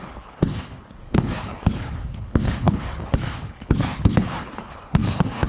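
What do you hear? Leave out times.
Black Cat 'After Midnight' multi-shot firework cake firing.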